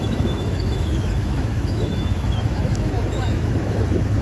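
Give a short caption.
Motorbike engines running with a steady low rumble of road and wind noise, heard from a moving motorbike in a convoy.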